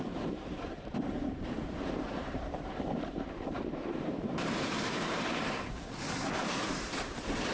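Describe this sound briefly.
Snowboard carving over firm, chopped-up snow.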